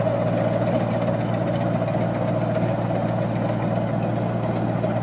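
Tractor engine running at a steady pitch, driving a rear-mounted rotary ditcher that cuts a trench through soil.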